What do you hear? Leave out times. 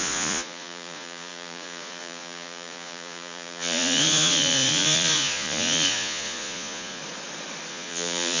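Rushing river rapids.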